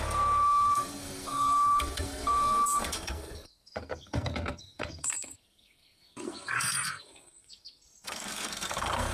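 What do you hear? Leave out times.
Tractor engine idling, a low steady rumble.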